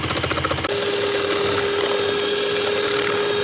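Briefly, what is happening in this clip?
Electric hand mixer running, its beaters whisking chocolate batter in a stainless steel bowl.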